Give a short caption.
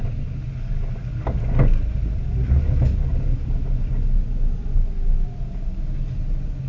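Jeep engine running at low trail speed: a steady low rumble that slowly rises and falls in pitch.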